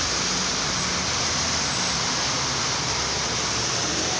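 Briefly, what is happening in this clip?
Road traffic driving through floodwater covering a street. A steady rush of water and tyres, with vehicle engines running low underneath.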